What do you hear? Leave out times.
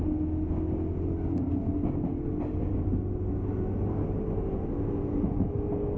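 Running sound of a JR West 201 series thyristor-chopper electric train heard from inside its motor car: the traction motor and gear whine climbs steadily in pitch as the train accelerates, over a heavy wheel rumble with occasional sharp clicks.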